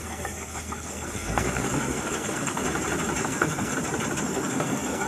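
Combine harvester's diesel engine running steadily while its unloading auger empties the grain tank; the machine gets louder about one and a half seconds in.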